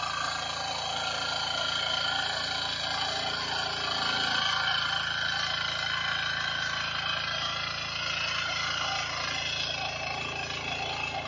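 KisanKraft KK-IC-350D mini power tiller's diesel engine running steadily under load as its rotary tines till soil.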